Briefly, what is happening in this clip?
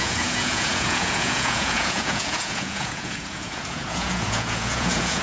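A truck engine labouring through a hairpin bend, under a steady, noisy rumble.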